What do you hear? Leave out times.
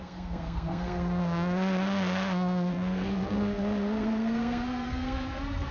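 Toyota rally car engines running hard on a tarmac stage, across several edited shots.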